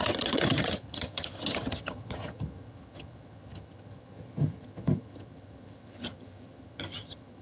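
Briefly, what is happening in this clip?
Basketball trading-card pack wrapper being torn open and crinkled in the hands.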